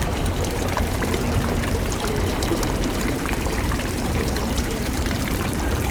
Carpiano (MI), Church square, Italy - the fountain of the church square
water droppings by the fountain of the main square